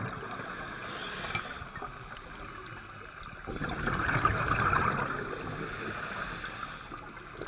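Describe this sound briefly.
Scuba diver's exhaled bubbles rushing from the regulator, heard underwater.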